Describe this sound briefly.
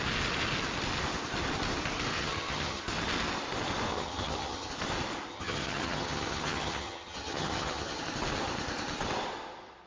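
Automatic rifle fire.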